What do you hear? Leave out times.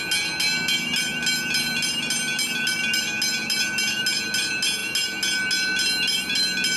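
Railway level-crossing hybrid bells ringing with rapid, even strikes at a fixed pitch, sounding the warning while the crossing is closed for an approaching train.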